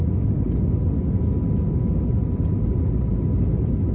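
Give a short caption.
Cabin noise of an Airbus A321neo climbing out after takeoff: the steady, loud rush of its CFM LEAP-1A engines and the airflow past the fuselage, with a faint steady whine above it.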